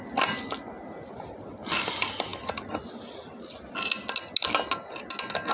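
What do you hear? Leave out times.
Steel wrenches clinking and clicking against the nut, bolt and washers of a bearing puller as the nut is cranked down in strokes.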